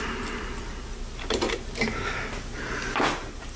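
Pliers working a wire loose at a terminal inside a metal power-supply chassis: a few faint clicks, then one sharper click about two and a half seconds in.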